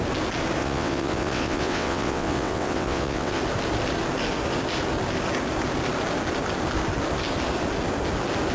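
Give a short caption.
Steady rushing noise of a bicycle rolling on a crushed-stone rail trail, with air rushing over the microphone as it rides, and a few short clicks and ticks from the bike.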